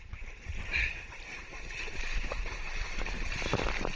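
Lake water splashing and sloshing around a camera held at the waterline, muffled as the microphone dips under the surface, over a steady low rumble; a few sharper splashes near the end.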